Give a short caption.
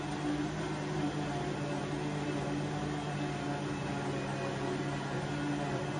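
Klarstein high-speed countertop blender running steadily at full speed, blending soaked dates and water into a smoothie base.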